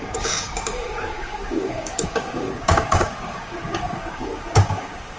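Clicks from a computer mouse and keyboard: a few sharp clicks over faint room noise, two close together about two and a half seconds in and another about four and a half seconds in.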